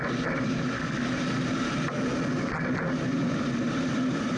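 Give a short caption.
Steady running noise of a moving vehicle, with a constant low hum and wind on the microphone.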